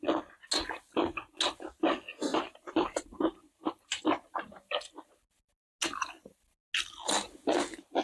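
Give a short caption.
Close-miked chewing of two people eating rice, curry and fried green chillies by hand: irregular runs of wet chewing and mouth sounds with occasional crunches, broken by short pauses.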